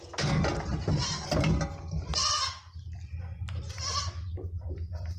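A burst of close rustling and handling noise, then two loud farm-animal calls about two seconds apart, bleat-like in character.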